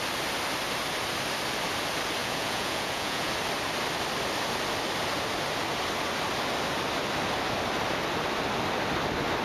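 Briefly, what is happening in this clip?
A large waterfall's torrent rushing, a steady dense hiss of falling water.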